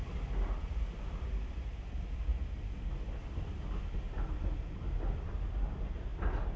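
Railway passenger carriages rolling past alongside a platform: a steady low rumble of wheels on rail. Brief sharper noises come now and then, the strongest about six and a half seconds in.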